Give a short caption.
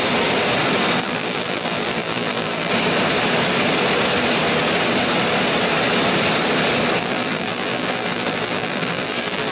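1925 Gardner 4T5 four-cylinder oil engine running steadily and loudly.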